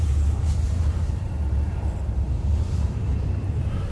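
A steady low rumble with faint scattered noise above it.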